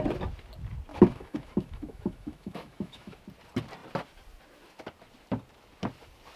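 A few loud wooden knocks as a hand-made wooden bench is set down on plank decking, then a run of lighter taps and clicks on the boards, about four a second at first and then sparser, as a person in boots and a golden retriever walk about on the deck.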